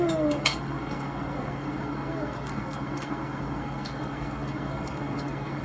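Forks and spoons clinking against plates as two children eat, in scattered light clicks over a steady low hum. A short falling cry is loudest, right at the start.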